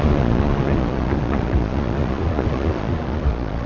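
Sea surf rushing steadily, with wind buffeting the microphone.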